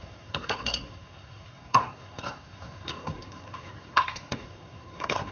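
A wooden spatula stirring and tossing stir-fried rice noodles and vegetables in a metal pot, giving a handful of irregular scrapes and knocks against the pot.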